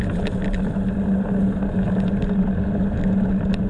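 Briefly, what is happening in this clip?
Gravel bicycle ridden at speed: a steady loud rumble of tyres and wind with a constant hum, broken by frequent short clicks and rattles.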